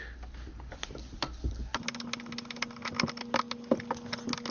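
Light clicks and taps of metal on metal as a small alternator's aluminium housing is handled and worked on with a screwdriver. A faint steady hum comes in about two seconds in.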